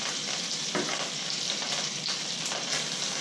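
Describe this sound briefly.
Fat sizzling in a hot frying pan on an electric hob.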